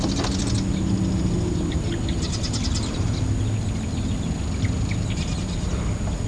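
Birds calling in short, rapid, high trills, three times, over a low steady hum.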